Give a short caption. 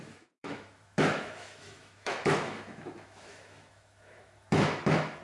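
MDF shelf and divider boards being fitted into the housing joints of a bookshelf carcass: a run of irregular wooden knocks, taps and short scrapes.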